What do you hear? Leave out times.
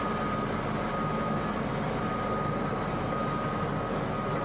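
Crawler bulldozer's diesel engine running steadily, with a reversing alarm beeping in a fast repeating pattern over it for most of the time.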